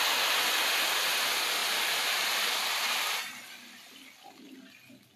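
Water poured from a jug into a pan of hot ghee-roasted semolina and sugar, a loud hissing rush of pouring and sizzling that drops off sharply about three seconds in, leaving a faint bubbling as the mixture is stirred.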